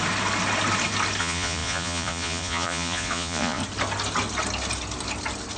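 Mains water hissing steadily through a Vaillant boiler's built-in filling loop into the heating system, repressurising it after an F22 low-water-pressure fault, with a steady low hum underneath.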